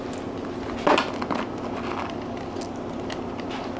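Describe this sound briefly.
A small box of screws being handled and opened by hand: a few faint clicks and rattles.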